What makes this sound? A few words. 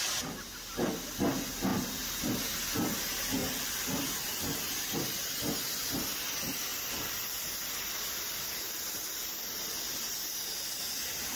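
steam locomotive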